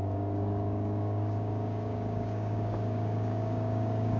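The Sea Ray ski boat's 140-horsepower engine running hard at high, steady revs after the drag-race start, heard from on board. Water rushes past the hull beneath it.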